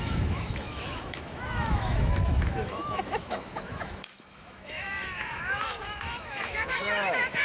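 Indistinct voices of softball players and spectators calling out across an outdoor field, with wind rumbling on the microphone. The sound drops off sharply about halfway through, then the calls pick up again.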